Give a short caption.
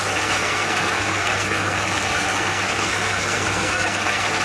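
Electric meat grinder running steadily with a motor hum, grinding dyed boiled eggs through its cutting plate.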